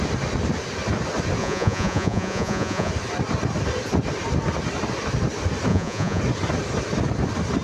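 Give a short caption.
Express train running at speed, heard from an open coach door: a steady, loud rush of the wheels on the rails.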